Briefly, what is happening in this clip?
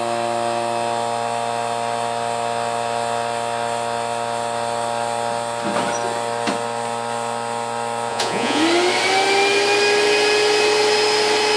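Vacuum-forming machine running.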